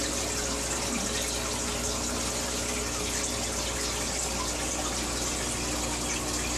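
Aquarium filter outflow pouring into the tank water, a steady splashing rush with a faint steady hum.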